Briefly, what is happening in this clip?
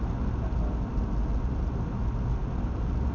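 Steady in-cabin noise of an airliner on final approach: a low, even rumble of engines and rushing airflow, with a faint steady tone riding over it.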